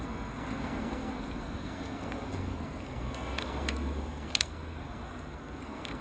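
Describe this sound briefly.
Street background: a steady low rumble of passing traffic, with a few brief sharp clicks.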